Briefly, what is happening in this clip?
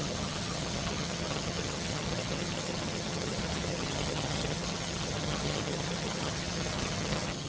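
Steady rush of muddy, high water pouring over low rock cascades of a waterfall.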